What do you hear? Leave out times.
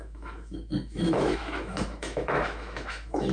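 A cardboard watch box being cut open with a small knife and pulled apart by hand.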